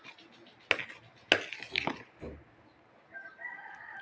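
A metal spoon stirring a thick creamy coconut and jelly mixture in a bowl, knocking and scraping against the bowl about five times. A rooster crows in the background near the end.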